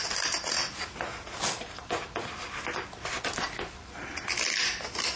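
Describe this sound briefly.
Flintknapping on a stone Clovis point with an ivory punch.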